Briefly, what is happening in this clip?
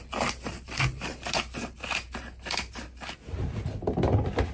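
Hand-twisted seasoning mill grinding, seasoning the raw vegetables before roasting.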